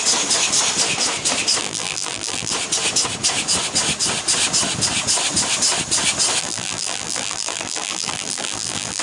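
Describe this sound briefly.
GWR 52xx 2-8-0 tank steam locomotive running, heard close up from the footplate, with a rapid, even beat.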